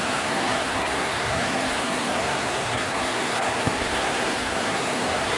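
Steady hiss of background noise, with a faint low hum and a single faint click about three and a half seconds in.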